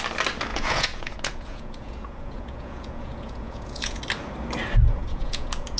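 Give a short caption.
Clear plastic zip-lock bag crinkling and rustling as a small silencer cap for a brass gasoline stove is unwrapped by hand, its sticker and wrapping peeled off.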